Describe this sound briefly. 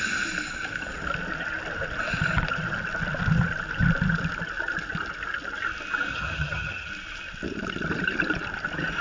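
Underwater sound of scuba divers breathing through their regulators.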